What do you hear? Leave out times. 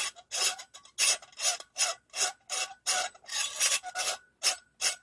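Stainless steel ice cream scoop worked close up, its thumb lever squeezed over and over so the geared blade scrapes round inside the bowl.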